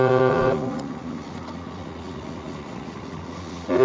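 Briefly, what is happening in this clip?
A large car carrier's ship whistle giving departure blasts.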